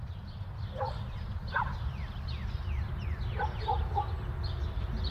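Wind buffeting the microphone with a steady low rumble, while birds chirp with quick falling notes and a dog gives a few short barks, about a second in, near two seconds, and three together near four seconds.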